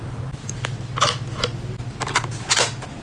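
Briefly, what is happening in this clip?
Fujifilm Instax Square SQ1 instant camera being handled: a series of sharp plastic clicks from its power dial and buttons.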